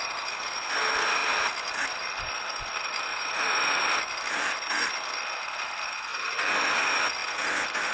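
A metal lathe running with a steady high whine while the cutting tool turns down a metal workpiece. The hiss of the cut swells louder several times as the tool feeds. The sound cuts off abruptly at the end.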